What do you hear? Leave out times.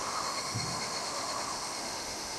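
Steady outdoor insect chorus, a high pulsing chirring that carries on.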